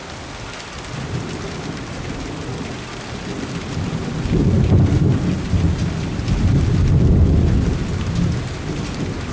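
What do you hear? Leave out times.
Steady rain with rolling thunder.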